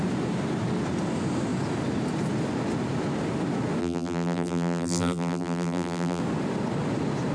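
Steady roar of an airliner cabin in flight, the engine and airflow noise heard from a passenger seat.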